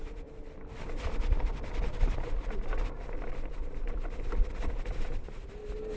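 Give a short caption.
Electric scooter being ridden: a steady motor whine over wheel and wind rumble.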